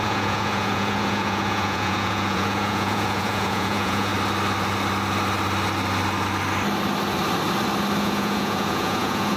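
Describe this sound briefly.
New Holland combine harvester running steadily while its unloading auger discharges threshed rice grain.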